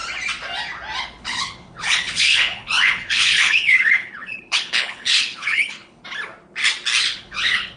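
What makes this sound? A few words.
parrot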